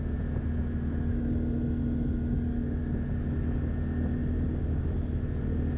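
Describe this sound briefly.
ATV engine running steadily at cruising speed, heard from the quad itself, with tyre and wind noise on a gravel road.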